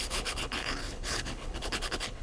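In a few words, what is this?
nail file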